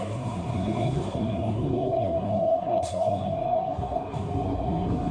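Electric multiple unit (EMU) suburban train running, its motor whine rising slowly and steadily in pitch as the train picks up speed, over a loud rolling rumble.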